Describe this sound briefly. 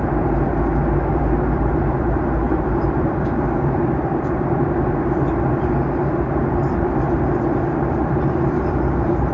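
Steady jet airliner cabin noise inside a Boeing 737-800 in descent: the rush of air along the fuselage over the steady hum of its CFM56-7B turbofan engines.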